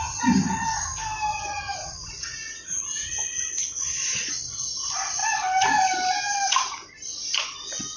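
A rooster crowing twice: a long crow at the start and a shorter one about five seconds in that cuts off sharply.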